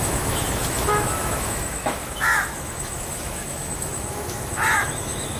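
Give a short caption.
House crow cawing.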